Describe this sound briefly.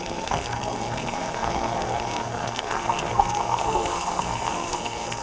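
Underwater ambience heard through a camera housing.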